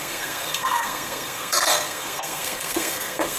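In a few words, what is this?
kitchenware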